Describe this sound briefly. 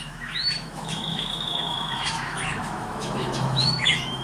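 Domestic canaries singing: long runs of rapid trills and rolls with clear whistled notes, one phrase straight after another.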